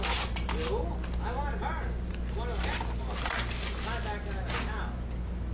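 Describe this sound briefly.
A cardboard hobby box of Upper Deck Credentials hockey cards is opened and its foil card packs are lifted out and set down, with crinkling and rustling.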